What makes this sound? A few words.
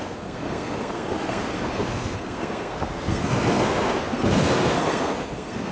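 wind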